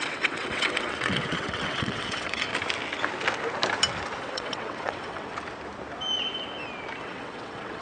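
Outdoor street ambience: a steady background hiss with scattered light clicks and knocks over the first few seconds, then a short high whistle that dips in pitch at its end, a little past the middle.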